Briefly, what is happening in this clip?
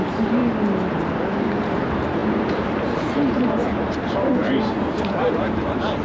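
Several people talking at once, their voices overlapping into steady chatter with no single voice clear.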